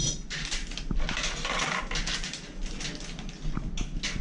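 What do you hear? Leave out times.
Clutter being handled and bagged: plastic bags rustling, with knocks and clattering of wire, plastic and other junk.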